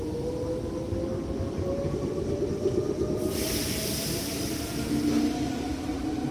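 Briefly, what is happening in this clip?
Meitetsu red electric train pulling away from the platform, its motor whine rising slowly in pitch as it gathers speed over a low wheel rumble.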